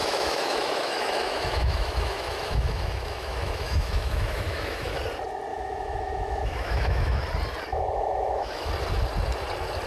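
Radio-controlled Taigen M41 Walker Bulldog model tank driving over dirt: its drive motors and tracks running with a continuous whir and uneven low rumbles. Twice, around the middle, a short steady pitched tone takes over.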